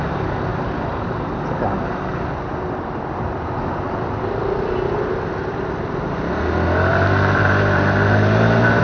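A motorcycle riding slowly through town traffic, its engine and road noise rumbling steadily. About two-thirds of the way in, an engine hum comes up louder and climbs slowly in pitch as the bike pulls forward.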